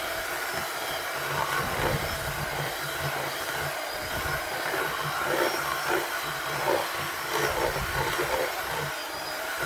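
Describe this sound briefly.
Electric hand mixer running steadily, its beaters churning a thick batter with shredded zucchini in a stainless steel bowl.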